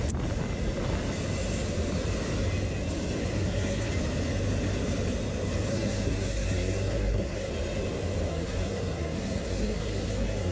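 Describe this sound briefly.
Freight train of double-stacked container cars crossing a railroad bridge, its wheels running steadily on the rails in a loud, continuous rumble.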